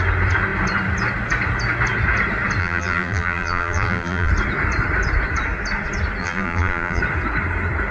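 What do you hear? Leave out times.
ED4M electric multiple unit pulling away on the far track with a low steady rumble of its motors and wheels.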